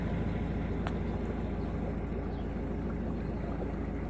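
A canal boat's engine running steadily as the boat cruises along, an even low drone with a faint wash of water.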